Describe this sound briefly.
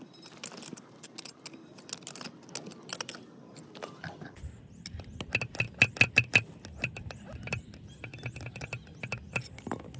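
Many sharp, irregular clicks and clinks of handled metal.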